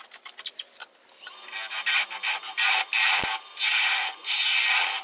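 Bowl gouge cutting the inside of a spalted ash bowl spinning on a wood lathe: a scatter of light clicks, then from about two and a half seconds in, repeated hissing cuts each about a second long with short pauses between passes.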